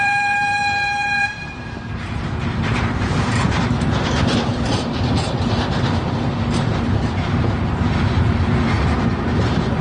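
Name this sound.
train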